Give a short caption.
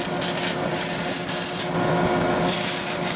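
Bandsaw running with a steady hum while its blade cuts thin silver sheet into small squares. The rasping cutting noise swells and fades with each of several cuts while the motor tone holds.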